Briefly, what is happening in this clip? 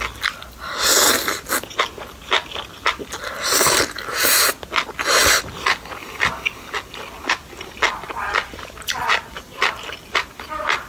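Close-miked eating of enoki mushrooms and noodles from a spicy hotpot.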